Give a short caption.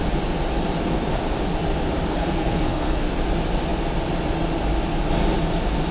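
Steady machine hum and hiss, like a running fan.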